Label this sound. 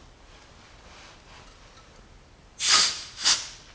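tire valve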